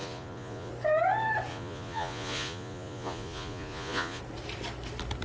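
A kitten mews once, a short call that rises and falls in pitch about half a second in, with a faint second chirp just after. Near the end come several light clicks and taps.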